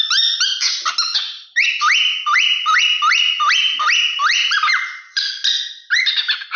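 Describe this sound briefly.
Cockatiel calling: a string of harsh separate calls.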